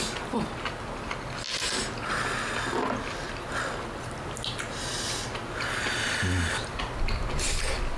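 Eating sounds over a bowl of malatang: slurping and chewing, with scattered light clicks of chopsticks and spoon against the bowl.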